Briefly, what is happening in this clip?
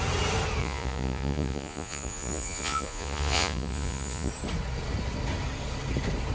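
Front-loading garbage truck driving, heard from inside its cab.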